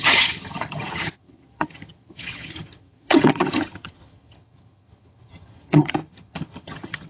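Hands splashing and sloshing in a shallow muddy ditch while groping for fish, then a few separate short wet slaps and knocks with pauses between, about one and a half, three and five and a half seconds in.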